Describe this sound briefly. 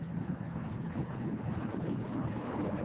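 Strong wind buffeting the microphone over a steady rush of road traffic.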